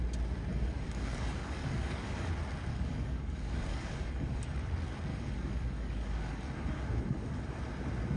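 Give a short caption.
Car on the move on a rain-soaked road: a steady low rumble of engine and road, with a hiss of tyres on the wet surface and a few faint clicks.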